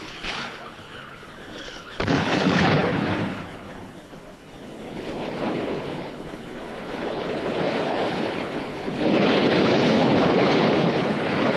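Rough sea in a storm: waves crashing in sudden surges, the first just after the start, a bigger one about two seconds in, and a long loud rush of breaking water near the end.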